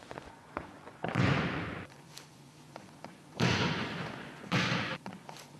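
A basketball hitting hard surfaces three times, about one and a half, three and a half and four and a half seconds in, each thud ringing on in a long gymnasium echo.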